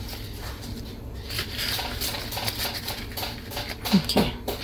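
Soft rustling and crinkling of a clear plastic cash envelope and paper bills being handled as a binder page is turned, with a few small ticks. A brief low hum-like sound comes about four seconds in.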